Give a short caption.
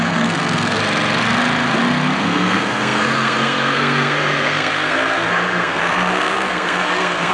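Mini modified pulling tractor's V8 engine running at high revs under load as it drags the weight-transfer sled.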